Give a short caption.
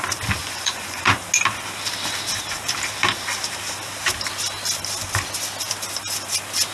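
Valve springs and small steel valve parts being washed in white spirit in a plastic paint kettle: irregular clicks and clinks of metal against metal and the bucket's plastic, with faint rubbing between them.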